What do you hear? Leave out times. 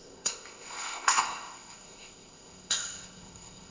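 Metal spoon clinking against a stainless-steel idli steamer plate and a ceramic plate as steamed cakes are scooped out. There are six sharp clinks at uneven intervals, each ringing briefly.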